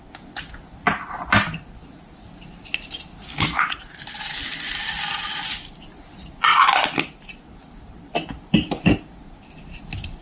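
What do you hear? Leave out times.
Hands handling small plastic jars and a makeup palette over glass baking dishes: scattered clicks, taps and rustles of lids and cases, and small foam beads poured into a dish.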